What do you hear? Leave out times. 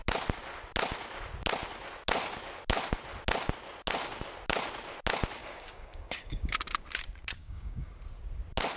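Glock 17 Gen 4 9mm pistol fired in three strings of about ten shots each.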